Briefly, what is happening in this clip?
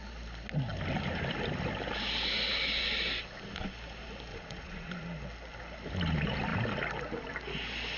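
Scuba diver breathing through a regulator underwater: a hissing inhale.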